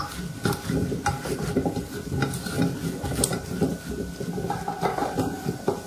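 A bare hand mixing cauliflower florets with a damp flour-and-spice coating in a glass baking dish: irregular rustling and squishing with many small knocks against the glass.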